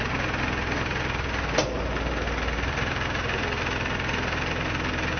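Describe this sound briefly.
Clark forklift's engine running steadily while it moves a ladder truck chained to its forks.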